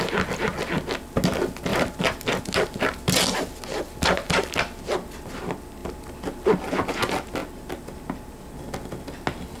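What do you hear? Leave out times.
A utensil scraping and pressing strawberry pulp through a fine metal mesh sieve over a glass bowl, in many quick irregular strokes.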